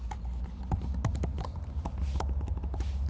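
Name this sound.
keyboard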